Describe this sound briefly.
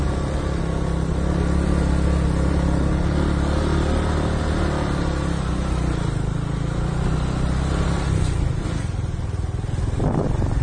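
Motorcycle engine running steadily as the bike rides along a narrow lane.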